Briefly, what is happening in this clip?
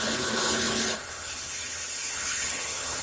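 Handheld angle grinder with an abrasive cutting disc cutting a steel sheet, a loud steady whine.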